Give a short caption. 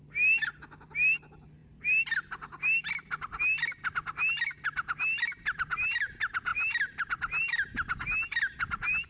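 Grey francolin calling.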